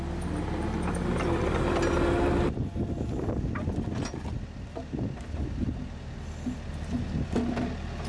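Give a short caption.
Tracked skid steer's diesel engine running while its hydraulic grapple picks up and carries wooden posts, with a few clunks.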